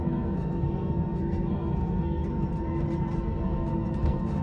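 Steady low rumble and hum of running vehicle machinery, with a constant mid-pitched whine over it and faint light rattles.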